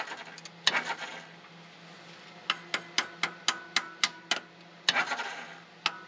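Hammer tapping on the sticking intake valves of a 1950 Ford flathead V8, knocking them back down so they seat after the engine sat for 50 years. The sharp metal strikes come a few at a time, then in a quick run of about five a second through the middle, several with a short ring.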